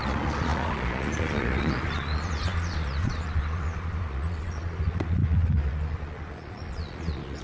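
Birds chirping, many short quick high notes, over a low outdoor rumble and a hiss that fades over the first few seconds. A single sharp click about three seconds in.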